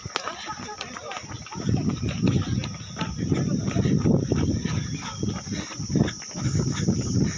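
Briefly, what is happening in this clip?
Running footsteps of several runners on an asphalt road, heard from a phone carried by one of them at a jog. Heavy low rumble from the carried phone swells and fades, over a steady high hiss.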